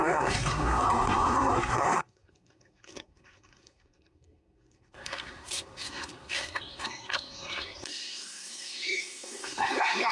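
Rhinoceros vocalising loudly in low calls for about three seconds, then a silent gap. After the gap come soft clicks and crackles from a giant panda chewing. Near the end, a zebra gives a run of short, rising barking calls.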